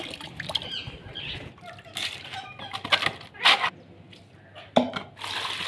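Tap water splashing and bubbling into a steel bucket, with a few sharp knocks. Near the end, water is poured from the bucket into a plastic bowl.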